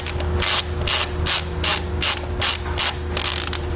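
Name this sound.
ratcheting screwdriver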